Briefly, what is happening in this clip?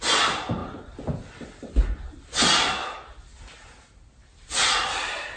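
Forceful exhales during goblet split squats.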